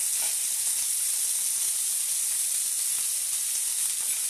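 Chunks of raw beef and chicken sizzling in hot fat in a frying pan, freshly added: a loud, steady hiss.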